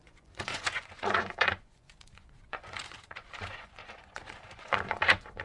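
A deck of tarot cards being shuffled by hand, with several short spells of rustling card noise.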